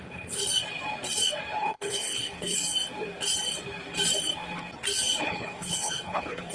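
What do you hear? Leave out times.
Vertical meat-and-bone band saw running with a steady hum and a thin high whine.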